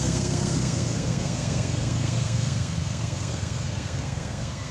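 A motor vehicle's engine running steadily and slowly fading as it moves away.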